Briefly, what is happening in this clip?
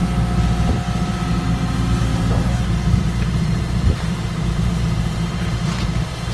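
Tracked excavator's diesel engine running steadily while it holds a steel trench box on its lifting chains.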